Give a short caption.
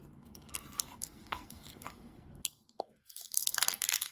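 Crinkly plastic candy packaging being handled and torn open in several bursts of crackling.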